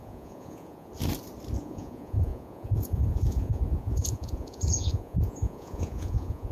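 Handling noise as a black-capped chickadee lands on a hand holding sunflower seeds and picks at them: a sharp click, then irregular low thumps and rustles close to the microphone from about two and a half seconds in. A few faint, short, high chirps are mixed in.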